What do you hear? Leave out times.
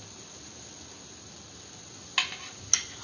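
A metal spoon scraping and tapping against a steel bowl, knocking ground spice powder out into a pan: a run of sharp clinks.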